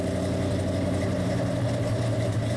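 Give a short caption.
1970 Chevelle SS 396's big-block V8 running and being revved a couple of times.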